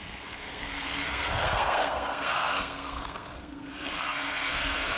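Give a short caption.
Electric RC drift truck (MJX Hyper four-wheel drive) driving fast on pavement.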